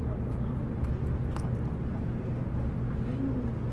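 Steady room hum with faint background voices, and a few short sharp clicks of dissecting scissors cutting into the salmon's body wall behind the pectoral fin, the sharpest about one and a half seconds in.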